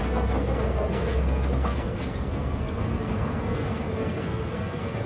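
An old FVV 'Bengáli' tram rolling slowly past at close range, its wheels clicking over rail joints and points, with a steady running hum. A deep rumble falls away about two seconds in as the tram moves off.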